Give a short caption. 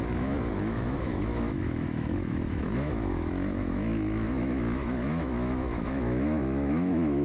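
Dirt bike engine running under a changing throttle while being ridden off-road.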